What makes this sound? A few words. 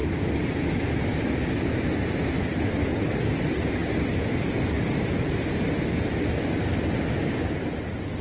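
river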